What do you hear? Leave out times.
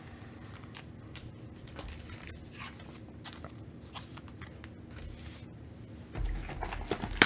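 Mostly near silence with scattered faint clicks and rustles.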